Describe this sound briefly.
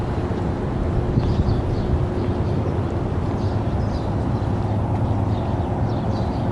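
Small birds chirping on and off.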